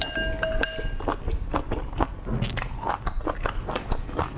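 Close-miked chewing of spicy pork, with wet mouth clicks and smacks several times a second. In the first second a few short squeaky tones sound as well.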